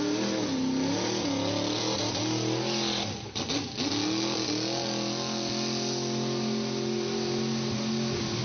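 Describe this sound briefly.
Pickup truck engine running hard at high revs while pulling a weight-transfer sled down a dirt pulling track.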